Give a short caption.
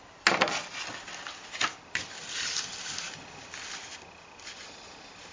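A laminated paper certificate booklet being handled and folded over: a few sharp crinkling clicks.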